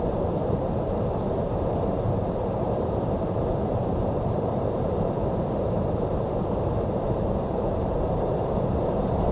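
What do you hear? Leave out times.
Waterfall: an even, deep rushing of falling water, steady throughout.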